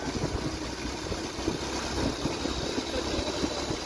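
Motorcycle engine running steadily on the move, with wind rumbling over the microphone.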